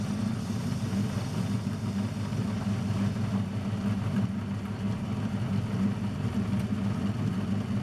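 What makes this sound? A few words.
metal lathe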